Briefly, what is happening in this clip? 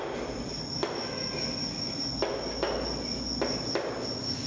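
Chalk writing on a chalkboard: irregular taps and short scrapes as the chalk strikes and drags across the board. Under it runs a steady high-pitched pulsing trill.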